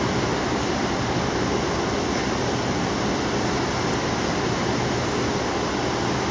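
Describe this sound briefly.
Steady drone of a large cruise ship's machinery during berthing: a low, even hum under a constant rushing noise, with no change in level.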